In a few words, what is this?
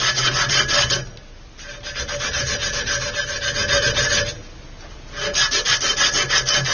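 sanding cloth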